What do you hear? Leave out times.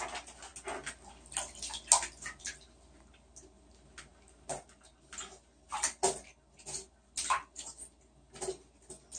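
A young raccoon scrabbling about in a bathtub: scattered scrapes, taps and knocks of claws and a plastic ring against the tub.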